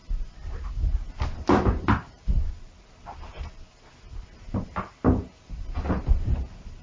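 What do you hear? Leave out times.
A series of irregular knocks and thumps, a dozen or so spread unevenly.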